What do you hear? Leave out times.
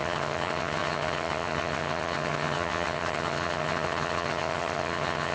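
John Deere tractor's diesel engine idling steadily, with an even hum and no change in speed.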